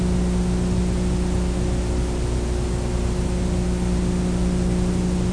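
Steady hiss with a low mains hum underneath and nothing else: the noise floor of an analogue videotape recording.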